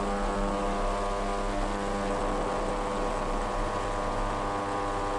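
Ultrasonic cleaner running, cleaning watch case parts in its fluid: a steady hum with a stack of overtones and a faint hiss, unchanging throughout.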